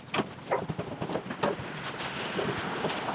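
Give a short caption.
Metal clanks and knocks from a radiator and fan shroud being handled and fitted onto a tractor's front frame.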